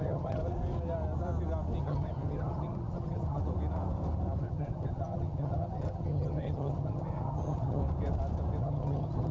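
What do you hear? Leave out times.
Steady low rumble of a moving bus's engine and road noise heard inside the passenger cabin, with voices talking over it throughout.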